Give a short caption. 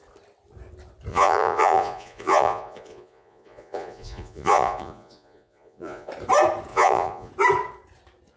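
Boerboel dogs barking in repeated bouts of several barks, with short pauses between bouts.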